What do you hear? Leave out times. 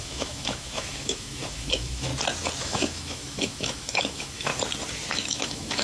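A person chewing a mouthful of pink-iced doughnut.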